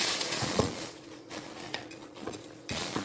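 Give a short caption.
A backpack being packed by hand: a plastic bag crinkling and rustling, with scattered knocks and clinks of buckles and zip pulls, over a steady low hum.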